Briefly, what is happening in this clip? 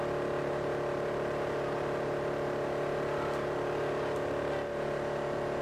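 A wood chipper's engine running steadily at speed.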